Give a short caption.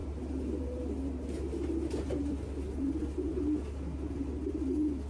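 Many racing pigeons cooing continuously inside a loft, their calls overlapping without pause over a steady low hum. A few brief sharp rustles or knocks stand out.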